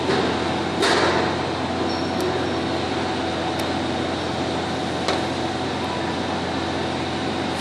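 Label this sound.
machinery hum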